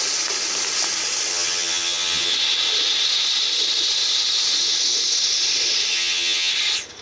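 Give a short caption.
Homemade potassium chlorate and sugar smoke bomb burning with a strong, steady hiss as it pours out orange dye smoke.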